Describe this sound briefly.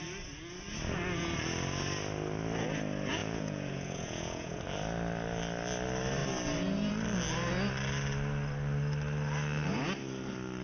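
Several small 50cc two-stroke motocross bikes, KTM 50s among them, racing around a dirt track. Their engines rev up and down over and over as the riders throttle through the turns and jumps, with more than one bike heard at once.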